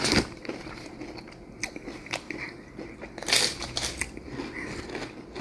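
A person chewing a mouthful of ridged Ruffles All Dressed potato chips, with a loud crunch just after the start and another about two-thirds of the way through, and smaller crackling bites between.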